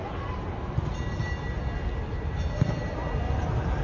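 Volleyball rally sounds over a steady low rumble in a large indoor hall: a sharp slap of the ball being hit about three seconds in. Before it there is a drawn-out high squeak, typical of sneakers on the court, and faint voices.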